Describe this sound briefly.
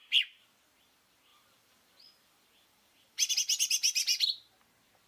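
Cucak ijo mini (lesser green leafbird) singing.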